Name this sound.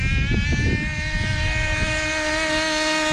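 RC car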